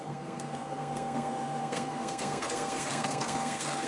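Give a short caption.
Canon imageRUNNER Advance 6275 copier running a print job, feeding and ejecting paper: a steady mechanical running with a held whine and many quick clicks.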